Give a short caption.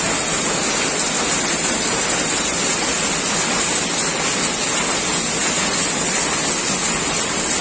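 Rapier weaving loom running at speed: a loud, steady, dense mechanical clatter with no separate beats.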